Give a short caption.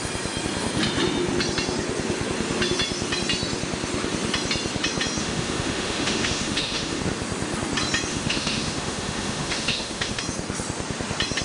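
Freight train of boxcars rolling past close by: a steady rumble and clatter of wheels on the rails, with short high-pitched squeals and clinks scattered throughout.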